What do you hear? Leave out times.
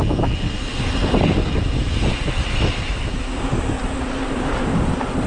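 Wind buffeting an action camera's microphone on the handlebars of a moving mountain bike, a steady low rush mixed with tyre noise on asphalt.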